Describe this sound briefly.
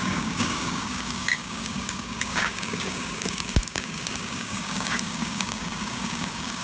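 Beef roast sizzling over hot charcoal on a Weber kettle grill, a steady hiss with scattered pops and crackles as fat drips onto the coals and flares.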